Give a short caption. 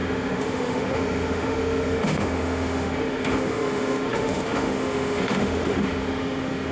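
John Deere compact tractor's diesel engine running steadily under hydraulic load while its backhoe digs out a tree stump, with a handful of sharp cracks and knocks as the bucket tears at the roots.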